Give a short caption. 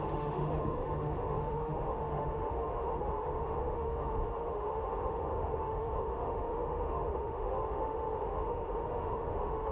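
Steady road and wind noise from a vehicle in motion.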